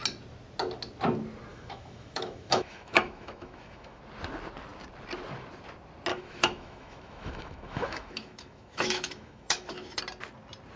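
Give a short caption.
Irregular metallic clicks and clinks of open-ended spanners and bolts as a bolt-on part is fitted to the front axle housing of a Series 1 Land Rover.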